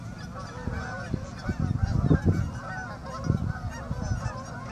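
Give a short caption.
A large flock of geese honking, many calls overlapping in a continuous chorus.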